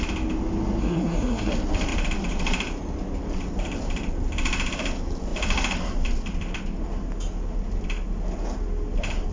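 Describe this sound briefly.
Inside an Optare Solo single-deck bus on the move: steady low engine and road rumble, with repeated bursts of rapid rattling from loose panels and fittings.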